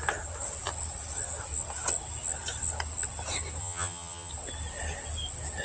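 Crickets chirring in a steady, high, continuous trill, with scattered faint clicks.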